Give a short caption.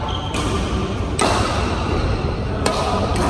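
Badminton rackets striking a shuttlecock back and forth in a rally.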